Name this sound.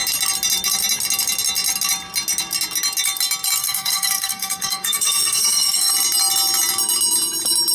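cowbell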